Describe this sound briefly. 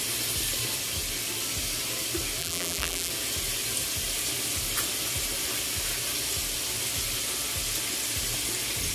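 Yardlong beans and pork sizzling steadily in oil in a wok, a constant frying hiss.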